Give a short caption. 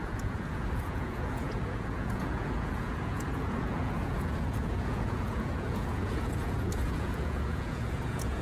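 Steady road-traffic rumble, with a few faint ticks scattered through it.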